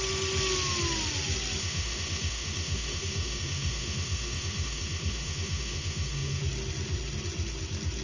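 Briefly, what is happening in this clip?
Vintage Märklin 3005 (DA 800) H0 steam locomotive's electric motor and gears whining as the bare chassis runs on a roller stand.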